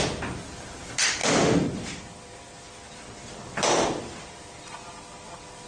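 Sharp slaps and thuds from a martial artist's hands and feet during a Northern Shaolin form: four impacts, a quick pair about one and a half seconds in being the loudest, and another near four seconds.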